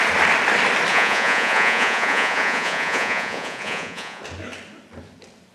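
Large audience applauding, dying away over the last two seconds or so.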